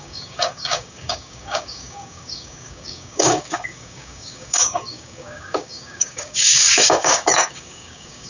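Scattered light metallic clinks and clicks of tools being handled at a stopped metal lathe, with a short cluster of sharper clinks about six and a half seconds in.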